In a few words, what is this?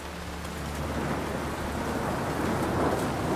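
thunderstorm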